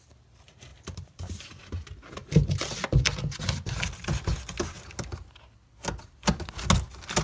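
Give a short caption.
Cat moving about inside a cardboard box: irregular scratches, rubs and soft thumps on the cardboard, coming in clusters with short pauses between them.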